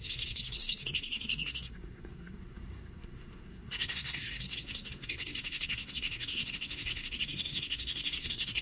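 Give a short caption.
A cork rubbed on a drinking glass, giving a fast, shrill, chirping squeak that imitates a trapped bird in distress, used as a bird-trapping lure.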